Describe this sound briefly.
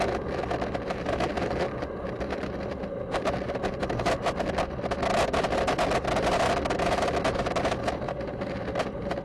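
Kolb Mark III ultralight's engine running as the aircraft rolls along the runway and taxis, with bursts of wind noise on the microphone.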